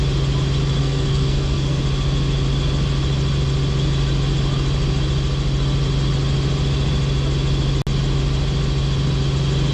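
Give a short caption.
Helicopter in flight: a loud, steady drone of engine and rotors, with a constant low hum and fainter, higher steady whines over it.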